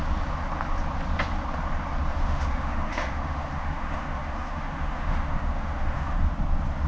Lagan Footpath - soundwalk near the Lagan
Soundwalk near the lagan path.
Use headphones for better reproduction.
Northern Ireland, United Kingdom, European Union, 18 February 2010, 17:33